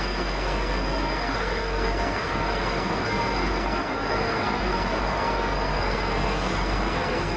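Container wagons of a long diesel-hauled freight train rolling past on the rails: a steady, unbroken rumble and rattle of wheels and wagons.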